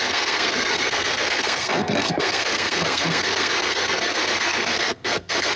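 S-Box ghost scanner (spirit box) sweeping the radio band: a steady hiss of static, with a short louder burst about one and a half seconds in and two brief cut-outs near the end.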